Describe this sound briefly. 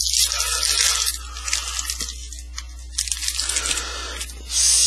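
Plastic trading-card pack wrapper crinkling and tearing as a new pack is opened, in several uneven bursts of rustling, with cards shuffled between them.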